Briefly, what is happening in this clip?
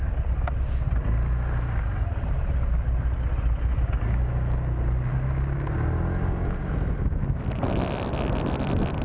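Motorcycle engine running with a steady low note, under wind noise on the microphone.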